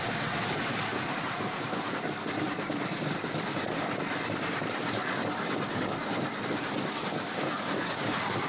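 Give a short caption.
A steam-hauled train under way, heard from an open coach window, with the carriage wheels clattering over the rail joints and the exhaust and steam hiss of the LNER A4 Pacific No. 60007 Sir Nigel Gresley working ahead.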